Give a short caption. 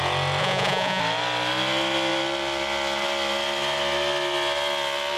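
A Super Stock 4x4 pulling truck's engine runs at full throttle pulling a sled.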